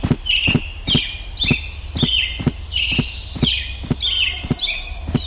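Fairly faint birds chirping in short falling notes, one after another, over a steady low hum. A sharp tap comes about twice a second, like small footsteps.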